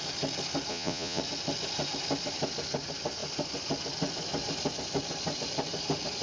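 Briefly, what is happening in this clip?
Large belt-driven circular saw bench cutting through a log, the blade's high hiss over the fast steady beat of the driving engine.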